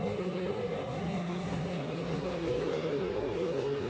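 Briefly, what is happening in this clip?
Karosa B951E city bus with a Voith automatic gearbox, heard from on board.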